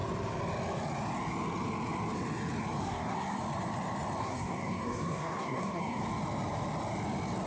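Propane weed-burner torch burning steadily and loudly, its flame held on a frozen metal water pipe to melt the ice inside.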